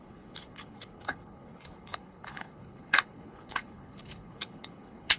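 Butter knife scraping cream filling out of Oreo biscuit halves, with irregular short clicks and scrapes of knife and biscuits against the plate. The sharpest clicks come about two and a half seconds in and again near the end.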